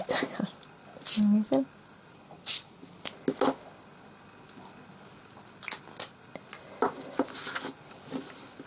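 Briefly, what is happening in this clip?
Art supplies handled on a craft table: scattered clicks, taps and short rustles.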